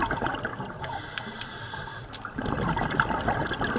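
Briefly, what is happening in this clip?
Scuba diver breathing through a regulator underwater.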